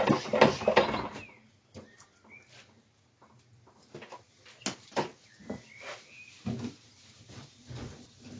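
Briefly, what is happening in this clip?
A cotton cloth rubbing cutting paste by hand over a painted car panel.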